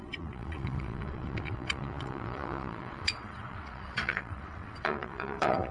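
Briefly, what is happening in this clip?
Steel hand tools clinking and clicking on a rotary cutter's driveline as a nylon lock nut is tightened onto a new shear bolt. The clicks are scattered and irregular.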